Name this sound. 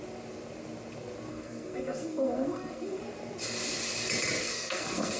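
frying food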